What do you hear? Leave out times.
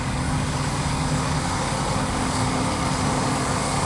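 Krone self-propelled forage harvester chopping maize and blowing it into a tractor-drawn silage trailer.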